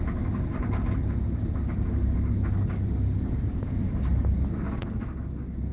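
Storm wind buffeting a boat, heard from inside its enclosed cockpit: a loud, heavy low rumble with scattered short knocks.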